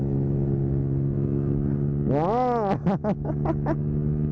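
Motorcycle engine running steadily, its pitch stepping up a little about halfway through. A short rising-and-falling whoop rises over it just after.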